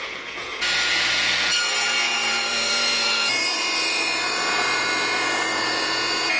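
Jointer running, with a board fed across its spinning cutterhead from about half a second in: a loud, steady machine whine over the rasp of the knives planing the wood.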